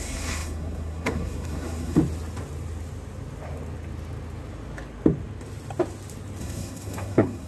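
Wooden rolling pin rolling out paratha dough on a rolling board, knocking sharply against the board about six times at irregular intervals, over a steady low hum.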